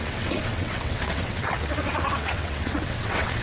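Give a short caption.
A few faint, distant sheep bleats over near silence.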